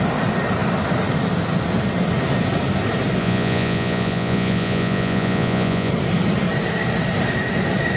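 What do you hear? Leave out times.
F-15 and F-16 fighter jet engines running on the airfield with a steady high whine.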